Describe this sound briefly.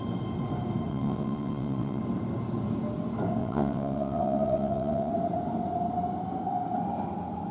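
Keihan 10000 series electric commuter train pulling out.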